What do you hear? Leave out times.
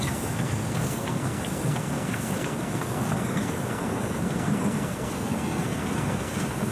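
Narrow-gauge forest-railway steam locomotive of 1928 hauling a short passenger train past at low speed.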